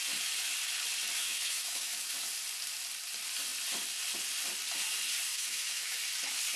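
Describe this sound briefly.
Sliced pork and onion sizzling steadily in oil in a frying pan while being stir-fried with chopsticks, with a few sharp clicks as the chopsticks strike the pan.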